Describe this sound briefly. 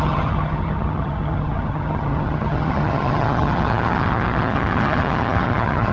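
Highway traffic passing close by: cars and trucks going by one after another, the road noise and engine hum swelling and fading with each vehicle.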